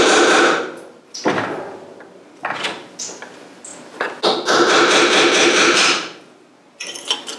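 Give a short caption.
Small ball-pein hammer tapping a brass drift against a motorcycle fork's dust cover to work it up off the fork leg. There are two runs of rapid, evenly spaced taps.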